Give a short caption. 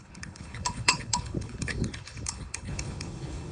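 Kitchen utensils clinking and tapping over a low steady hum.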